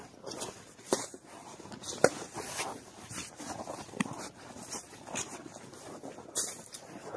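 Footsteps crunching through snow, in uneven steps about one every half second to a second, with small crackles between them.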